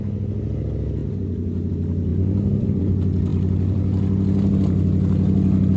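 Jeep Grand Cherokee's 5.9-litre V8 engine running under load as the truck crawls up a steep mud slope, the engine note steady with a brief dip about a second in, then growing louder as it comes closer.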